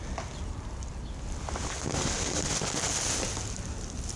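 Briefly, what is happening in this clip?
Clear plastic bag of crushed malted grain crinkling and rustling as it is handled, with the grain shifting inside.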